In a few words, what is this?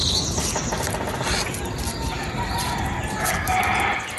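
rooster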